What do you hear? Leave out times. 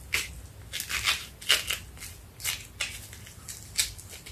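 Mandarin peel being torn off by hand: many short, faint tearing sounds at irregular intervals.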